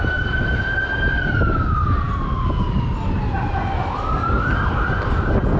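An emergency vehicle's siren wailing: it holds a high note, glides slowly down, then rises again about four seconds in and holds high. A steady low rumble lies underneath.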